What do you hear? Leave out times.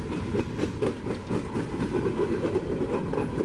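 Railroad cars of a passing train rolling by, the wheels clicking steadily over the rail joints with a continuous rumble underneath.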